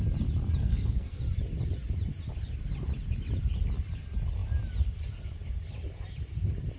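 Outdoor bird ambience: many faint short chirps and twitters of small birds over an uneven low rumble, with a steady high-pitched drone.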